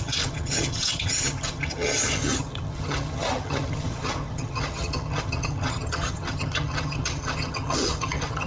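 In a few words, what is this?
eating noodles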